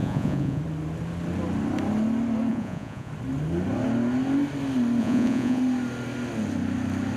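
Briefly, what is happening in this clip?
Jeep Wrangler's engine running steadily.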